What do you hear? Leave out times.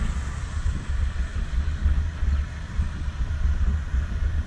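Wind rushing over the microphone of a camera riding along on a bicycle.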